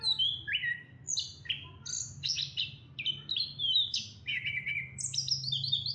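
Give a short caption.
Chestnut-capped thrush (anis kembang) singing in full voice: a long, unbroken run of rapid, varied high-pitched twittering phrases with hardly a pause.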